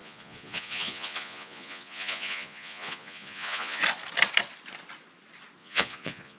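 A dead sapling being pushed over and broken: dry wood cracking and splintering with twigs snapping, with a sharp loud crack about five and a half seconds in.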